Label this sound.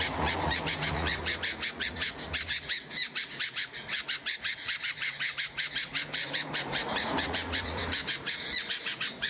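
songbird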